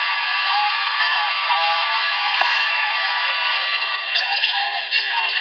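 CB base station receiver hissing with static, the sound thin and narrow like a small radio speaker, with a faint, unreadable voice buried in the noise.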